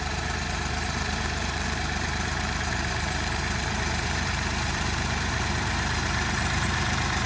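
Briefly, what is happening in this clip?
A tractor's engine running steadily while it drives a rear-mounted rotary tiller working the soil between crop rows.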